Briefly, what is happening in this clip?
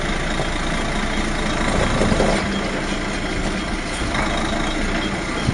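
Mercedes-Benz Actros 3340 dump truck's V6 11.9-litre turbodiesel running as the truck manoeuvres, with its reversing alarm sounding a steady train of high-pitched beeps.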